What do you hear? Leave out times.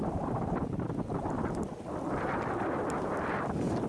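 Wind buffeting the microphone in a loud, steady rumble.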